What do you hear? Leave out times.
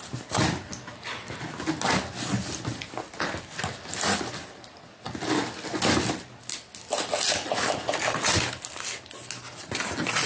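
Small scissors cutting and scraping through plastic packing tape on a cardboard shipping box, with irregular sharp clicks and the cardboard being handled.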